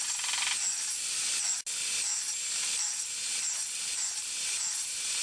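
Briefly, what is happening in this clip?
Scattered short knocks and scrapes of a wooden block being handled on a worktop.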